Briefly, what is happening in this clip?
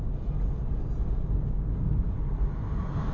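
Steady low rumble of tyre and wind noise inside a car cruising on a motorway.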